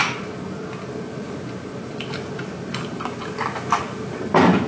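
Plastic case of a DIN-rail energy meter being handled: a sharp click at the start, a run of small clicks and taps in the middle, and a louder knock near the end.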